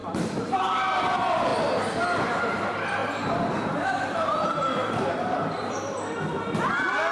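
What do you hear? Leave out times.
Dodgeballs bouncing and thudding on a hardwood court in an echoing sports hall, with players shouting calls over them.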